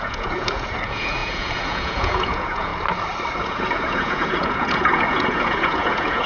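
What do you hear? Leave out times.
Underwater ambient sound through a camera housing: a continuous watery hiss and gurgle that swells and fades.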